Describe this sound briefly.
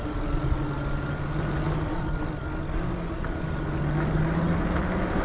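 Electric bike motor whining steadily while riding at speed, its pitch rising and falling gently with speed, over low wind rumble on the microphone.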